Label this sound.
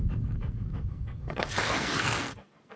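dog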